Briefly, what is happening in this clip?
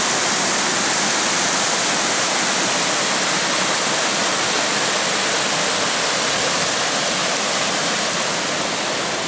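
Steady rush of a fast-flowing mountain creek.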